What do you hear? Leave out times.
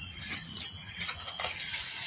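A steady high-pitched insect drone with birds chirping, over scattered sharp clicks and crunches of cats chewing dry kibble close by.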